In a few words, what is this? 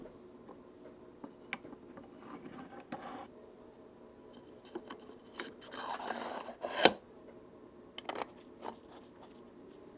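tool handling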